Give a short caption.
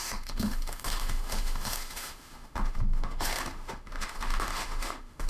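A 2020-21 Upper Deck Series 2 hockey retail box being torn open by hand and its card packs being handled and unwrapped, with irregular bursts of tearing and wrapper crinkling.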